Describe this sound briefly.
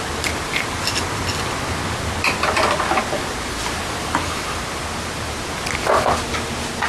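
Lil' Sew & Sew LSS505 desktop sewing machine: a few light clicks and handling knocks from working the machine.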